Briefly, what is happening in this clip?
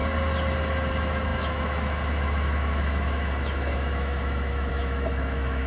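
Diesel air heater running, a steady fan hum with a whine.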